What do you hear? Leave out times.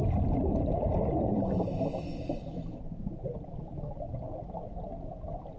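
Scuba diver breathing through a regulator underwater.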